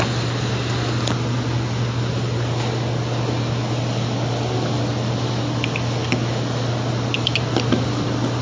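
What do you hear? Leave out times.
Steady low hum of a fan.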